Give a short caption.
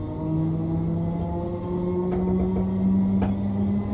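Class 321 electric multiple unit accelerating, heard from inside the carriage: the whine of its traction motors and gearing rises slowly and steadily in pitch. A few sharp clicks from the running gear sound over it.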